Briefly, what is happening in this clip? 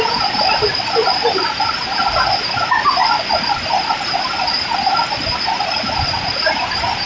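Chorus of insects and frogs: a steady high-pitched insect drone with many short chirping calls over it.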